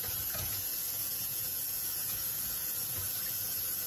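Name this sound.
water tap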